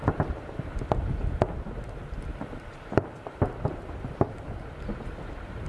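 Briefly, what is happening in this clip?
Aerial firework shells bursting: about a dozen sharp bangs at irregular intervals, some in quick pairs, over a steady low rumble.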